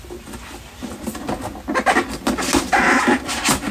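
Handling of a perfume gift-set box: rustling and scraping of the packaging, with one sharp click a little before the three-second mark.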